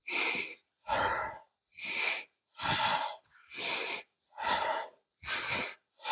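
A man breathing hard and fast in a breathwork exercise: sharp, forceful breaths in and out, about one a second, in a steady rhythm.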